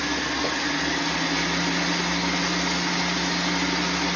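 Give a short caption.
Electric stand mixer running, beating cake batter in its steel bowl: a steady motor hum.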